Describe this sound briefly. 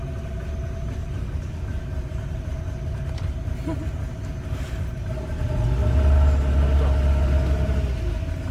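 A small boat's outboard motor running steadily, a low rumble with a constant hum over it.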